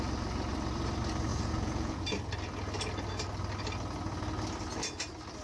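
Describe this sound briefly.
Swaraj 735 XT tractor's three-cylinder diesel engine running under load as the tractor, stuck in sand, strains to pull a hitched trailer.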